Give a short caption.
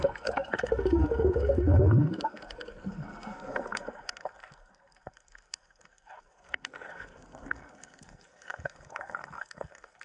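Underwater sound picked up by a camera during a free dive on a coral reef.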